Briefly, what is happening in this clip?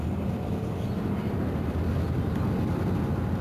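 Heuliez GX 327 city bus under way.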